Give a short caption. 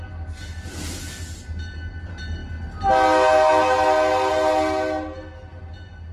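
Diesel locomotives rumbling low and steady as they pull a train slowly toward the camera.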